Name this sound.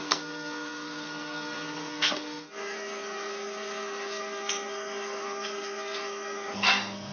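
hum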